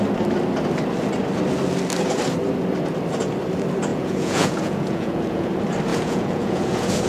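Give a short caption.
Inside a Mercedes-Benz Citaro G C2 NGT articulated natural-gas bus on the move: the engine runs under steady road and cabin noise.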